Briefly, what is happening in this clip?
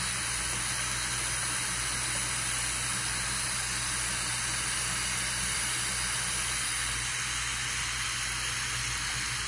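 Water from a pull-down kitchen sprayer pouring steadily into a countertop dishwasher's built-in water tank, a constant splashing hiss.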